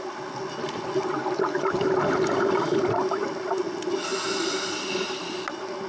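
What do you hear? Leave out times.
Scuba diver breathing through a regulator underwater.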